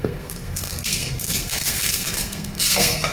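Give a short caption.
Trading cards being handled, with light rustling and small clicks as the stack is fingered through.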